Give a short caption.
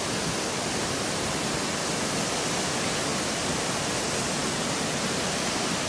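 Steady rush of water pouring through a dam's spillway gates and churning into the river below.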